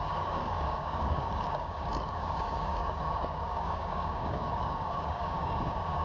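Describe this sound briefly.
Steady wind rush over the microphone of a bicycle-mounted camera moving at racing speed, with road and tyre noise underneath. A few brief clicks cut through it.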